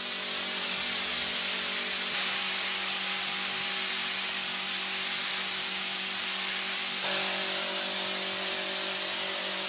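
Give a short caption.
Pressure washer running continuously: a steady motor-and-pump hum under the hiss of the high-pressure spray and foam lance jetting onto a car's bodywork.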